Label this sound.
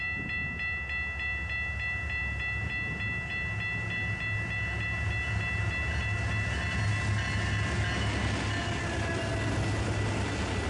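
crossing bell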